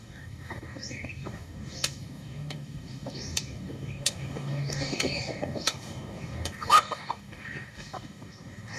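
Domestic hens clucking, with several sharp clicks among the calls; the loudest click comes about six and a half seconds in.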